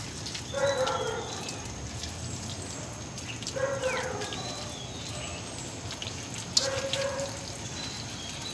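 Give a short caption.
Chopped pechay (bok choy) sautéing in a wok with a steady low sizzle, a spatula stirring and scraping the pan now and then.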